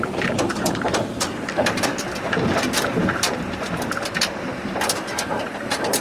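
Vehicle cabin noise: a steady rumble with many sharp rattles and knocks throughout, as from a vehicle driving over rough ground.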